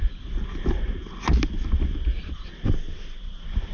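A sharp knock about one and a half seconds in and a fainter one near three seconds, over a low rumble.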